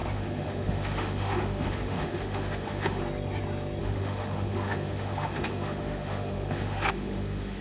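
Silicone whisk stirring thickening milk-and-cornstarch custard in a saucepan: faint, irregular scraping and soft taps against the pot, with a few sharper clicks, over a low steady hum.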